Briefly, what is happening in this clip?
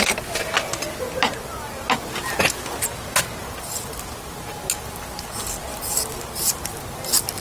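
Kitchen scissors snipping and metal tongs clicking while fat is trimmed off raw pork neck steaks.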